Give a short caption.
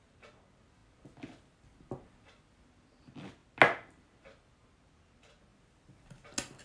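Sharp clicks and light knocks of a small kitchen knife and olives being handled while olives are halved and set on toasts on a plate mat.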